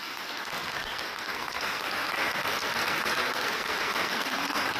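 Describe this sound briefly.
Audience applauding.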